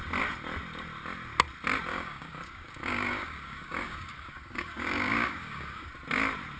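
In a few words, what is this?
dirt bike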